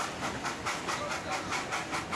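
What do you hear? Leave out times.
Narrow-gauge Steyrtalbahn steam train running, heard from aboard: a steady rumble.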